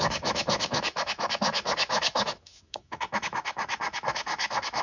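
Scratching off the coating of a paper lottery scratchcard: quick, rhythmic back-and-forth strokes, several a second, with a brief pause about two and a half seconds in.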